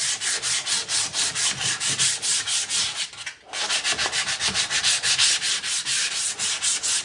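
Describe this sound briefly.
Sanding on an axe.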